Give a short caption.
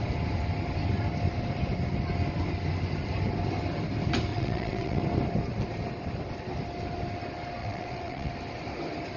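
A light-rail train at street level.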